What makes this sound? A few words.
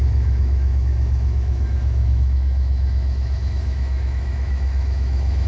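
diesel locomotive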